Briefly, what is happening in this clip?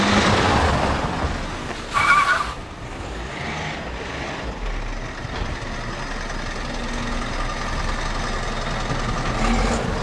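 A small van's engine running as it drives up and idles on a wet street.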